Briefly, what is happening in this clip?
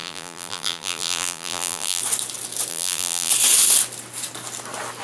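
Velcro strap being threaded through a foam kiteboard footpad and handled: rustling and small clicks.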